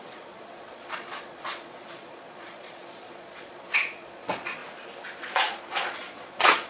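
Scattered light clicks, knocks and rustles of plastic vacuum attachments being handled, with a handful of sharper knocks in the second half.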